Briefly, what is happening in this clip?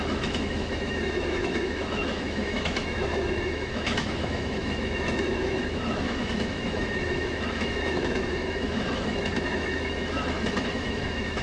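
Railroad motorcar running along the track: a steady engine and wheel drone with a high, steady ringing over it and scattered clicks as the wheels cross rail joints.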